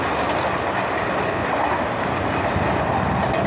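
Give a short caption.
Passenger train coaches running past close by at speed, a loud rhythmic rolling sound of wheels on rails.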